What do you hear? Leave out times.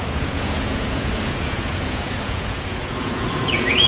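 Birds singing.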